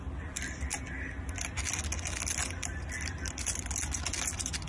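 Praying mantis chewing an insect, its jaws crunching through the shell in a quick, irregular run of faint crisp clicks that bunch up a couple of times. A steady low hum lies under it.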